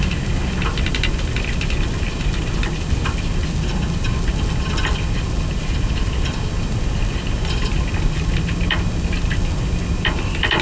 contact mic on babystay
the city, the country & me: july 8, 2011
Workum, The Netherlands, 8 July 2011